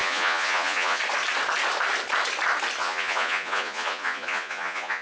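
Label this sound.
applause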